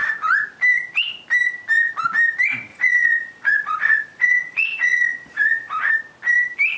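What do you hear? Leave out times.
Cockatiel whistling a tune it is still learning: a long string of short whistled notes around one pitch, with quick rising and falling slides between them.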